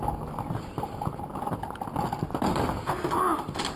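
Inline skate wheels rolling over a paving-stone surface, rattling with rapid small clicks at the joints. About two and a half seconds in comes one loud thump as the skater falls onto the pavers.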